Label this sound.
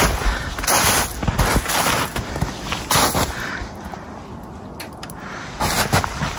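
footsteps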